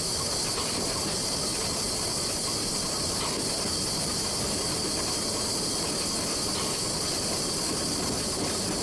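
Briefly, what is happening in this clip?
Steam locomotive built in 1925 by La Meuse, heard from the cab while running: a steady hiss of steam over the rumble of the train on the track, with a few faint clicks from the rails.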